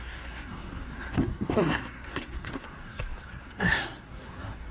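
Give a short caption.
Water splashing and trickling in a plastic bucket, broken by scattered sharp knocks of handling.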